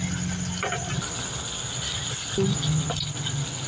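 Chicken pieces simmering in a thick soy-based sauce in a pan, with soft bubbling and two sharp pops, about a second in and past three seconds. A steady high-pitched tone runs underneath.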